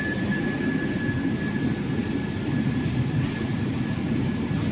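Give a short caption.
A long Belgian SNCB double-deck passenger train rolling past along the platform: a steady rumble of wheels and running gear that slowly grows louder, with a thin high whine that comes and goes over the first two-thirds.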